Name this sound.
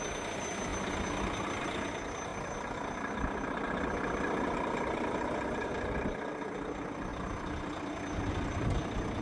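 dump truck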